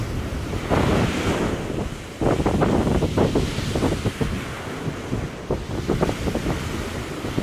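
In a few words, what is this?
ocean waves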